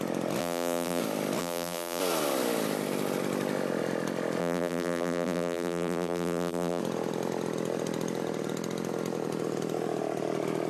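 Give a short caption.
Norwegian Jobu LP6BV two-stroke chainsaw, with a new chain on a 15-inch Windsor bar, idling and revved in several short throttle bursts, the pitch rising and falling each time. Its carburettor is adjusted to run on Stihl eco (alkylate) fuel.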